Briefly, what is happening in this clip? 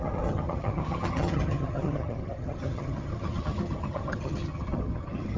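Train running.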